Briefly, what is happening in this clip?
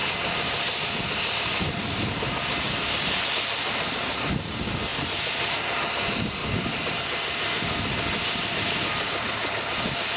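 Bell UH-1H Huey helicopter running steadily on the ground, its Lycoming T53 turboshaft whining over the rapid beat of the two-bladed main rotor.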